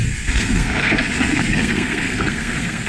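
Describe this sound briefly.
Wind rushing over the camera microphone and mountain bike tyres rolling fast over a dry dirt trail.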